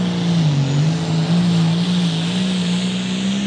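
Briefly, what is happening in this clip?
A John Deere Limited Pro Stock pulling tractor's turbocharged diesel engine runs flat out under load down the track, with a high whistle over the engine note.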